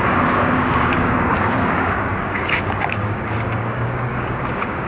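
A person chewing a mouthful of crepe, with a couple of light clicks from a plastic fork about two and a half seconds in, over a steady hum of traffic.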